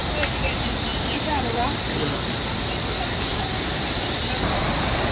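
Chorus of 17-year periodical cicadas (Brood X): a loud, steady, high-pitched buzz from countless insects together, unbroken throughout.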